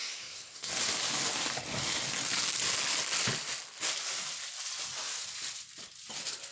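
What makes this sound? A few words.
packaging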